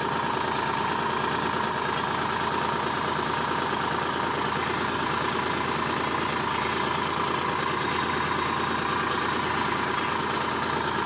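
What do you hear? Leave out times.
Tractor engine running loud and steady while it pulls an inter-row cultivator through the soil.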